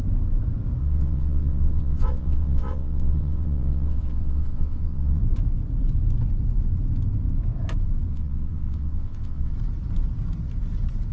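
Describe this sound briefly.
Hyundai Creta's 1.5-litre four-cylinder petrol engine and road noise as it drives along a road, a steady low rumble.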